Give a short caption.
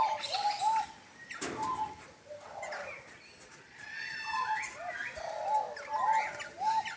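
Aviary birds calling.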